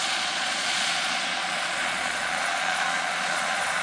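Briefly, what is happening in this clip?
Small gas turbine of a scale EC-145 model helicopter running with a steady whine over the rotor's whoosh, growing gradually louder as the model lifts off and hovers low.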